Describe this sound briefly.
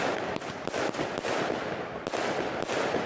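Firework cake firing: a rapid run of shots and bursts with dense crackling. It comes in three waves.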